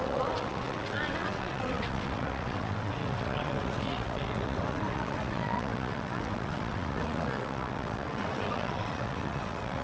Soundscapes > Urban
20250312 JardinsMontbau Humans,A lot of noise
Urban Ambience Recording in collab with Narcís Monturiol Institute, Barcelona, March 2025. Using a Zoom H-1 Recorder.
A, Humans, Jardins, lot, Montbau, noise